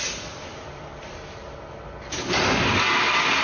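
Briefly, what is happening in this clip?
A DCS-50ZH bagging machine running with a steady hum and two sharp clicks.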